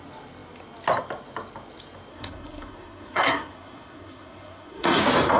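A tray knocking against a glass oven dish as raw beef slices are laid into it. There are two short knocks about a second and three seconds in, then a louder scraping clatter of about half a second near the end as the tray is tipped over the dish.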